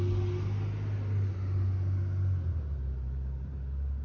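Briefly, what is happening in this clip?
Diesel refuse truck's engine running and fading as it pulls away.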